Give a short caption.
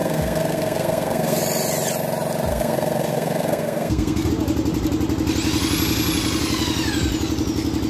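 Corded electric hand drill running as it bores into a polished wooden table top.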